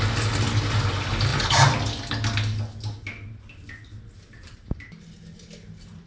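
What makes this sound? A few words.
water tap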